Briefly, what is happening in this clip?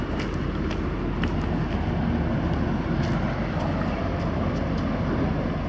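Steady low engine rumble from a passing cargo ship and its tug.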